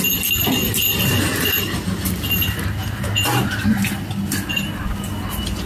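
Labrador dog moving about and sniffing along shelves as it searches by scent, with faint scattered clicks and short high squeaks.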